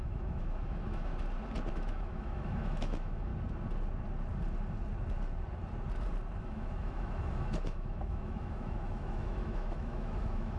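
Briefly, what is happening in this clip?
Steady wind and road rumble on a bicycle-mounted camera riding along a paved road, heaviest at the low end, with scattered small knocks and clicks from bumps.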